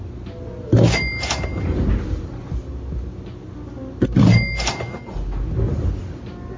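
Two sharp knocks about three seconds apart, each with a short bright metallic ring, from kitchenware being handled.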